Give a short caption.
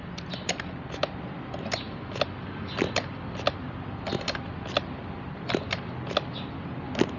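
Irregular sharp clicks and light creaks, about twenty of them, from handling the uklik air rifle and its scope, over a steady low background.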